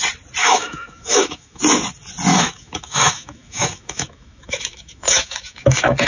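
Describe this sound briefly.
Sheets of scrapbook paper rustling and crinkling as they are shuffled, slid and handled. The sounds come in a run of short rustles.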